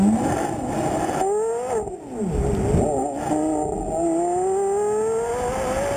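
Porsche Carrera GT's 5.7-litre naturally aspirated V10, heard right at the exhaust outlet, accelerating hard: its pitch climbs, drops once about two seconds in, then climbs steadily again.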